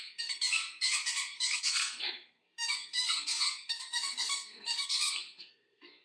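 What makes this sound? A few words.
squeaky toy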